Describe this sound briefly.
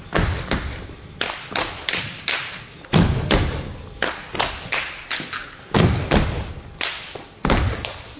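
Step team stepping in boots on a wooden stage.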